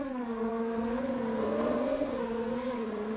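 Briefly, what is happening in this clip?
ZMR 250 FPV racing quadcopter's brushless motors and propellers whining up close on the onboard camera, the pitch constantly rising and falling as the throttle changes in flight.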